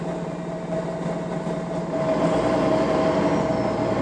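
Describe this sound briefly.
MAN NL 313 low-floor city bus heard from inside, its engine running with a steady hum.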